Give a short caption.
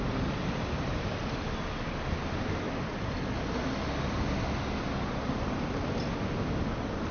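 KiHa 187 series diesel railcar approaching: a steady rumble mixed with wind noise on the microphone.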